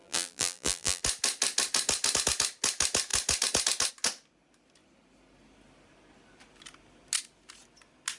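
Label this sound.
airsoft pistol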